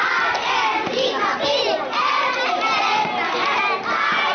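A group of young boys shouting a cheer together while clapping their hands.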